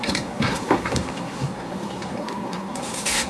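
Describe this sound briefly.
Hands handling a phone and plastic case parts.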